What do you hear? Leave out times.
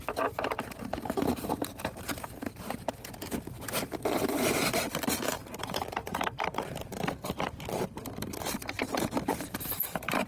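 Styrofoam packaging tray and its plastic fittings being scraped, rubbed and clicked by hands working a 1:24 scale diecast car loose.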